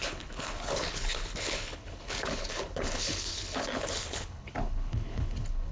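Sheets of paper rustling and crinkling as they are lifted and shuffled by hand, with light clicks and taps of handling.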